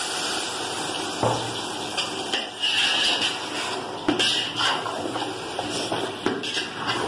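A steel spoon stirring wet chicken masala in an aluminium pot, scraping and knocking against the pot's sides at irregular moments over a steady hiss.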